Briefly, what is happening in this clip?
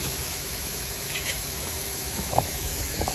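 Kitchen faucet running steadily into a stainless steel sink, a constant hiss of water.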